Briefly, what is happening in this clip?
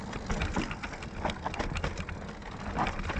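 Mountain bike riding down a dry dirt singletrack, heard from a camera on the bike: a continuous crunch and rattle of the tyres over dirt and stones, with the frame and chain clattering over bumps.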